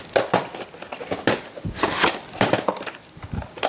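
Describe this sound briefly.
Hands handling a VHS tape and its plastic case: irregular sharp clicks and taps with rustling and crinkling in between.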